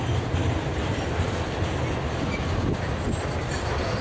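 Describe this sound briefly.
Freight train of tank wagons rolling past close by: a steady rumble of steel wheels on the rails with rapid clicking and clacking over the rail joints, and a few brief high-pitched patches now and then.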